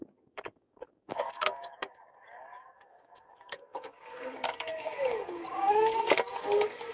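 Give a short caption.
Sheet-steel computer case being handled: scattered sharp metallic clinks and knocks.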